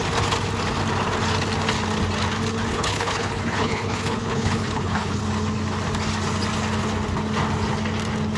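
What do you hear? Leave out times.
John Deere 270C LC tracked excavator's diesel engine running steadily while its bucket crushes and splinters wood framing and sheet-metal roofing.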